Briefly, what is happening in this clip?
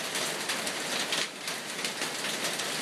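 Hail and heavy rain pelting the street and surrounding surfaces: a loud, dense, steady hiss made of countless small impacts.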